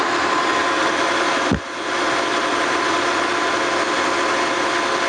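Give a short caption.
Metal lathe running steadily with a steady whine, turning the journal of a small cane mill roller on a light pass to take out a groove.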